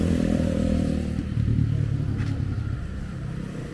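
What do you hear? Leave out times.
Road traffic passing close by.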